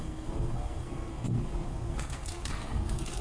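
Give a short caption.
Trading cards and foil packs being handled and set down on a desk.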